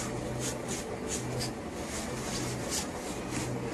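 A Yorkshire terrier wriggling and rolling on its back on a bed sheet, the fabric rustling in quick, repeated scratchy strokes.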